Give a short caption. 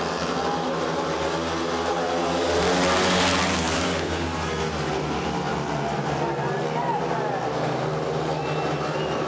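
Four speedway bikes, 500 cc single-cylinder methanol-burning engines, racing flat out round a dirt oval in a steady high-revving pack.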